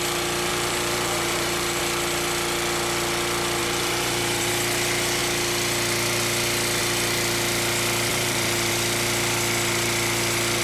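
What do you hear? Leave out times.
Small single-cylinder lawn mower engine running steadily on gasoline vapor drawn from a bubbler vaporizer through a hose in place of its carburetor.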